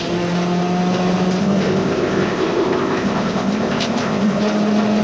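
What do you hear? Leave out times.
Rally car engine heard from inside the cabin, running hard at a steady high pitch over constant tyre and road noise.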